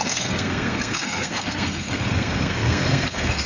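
Steady low rumble of a heavy vehicle's engine running, with a few faint clinks.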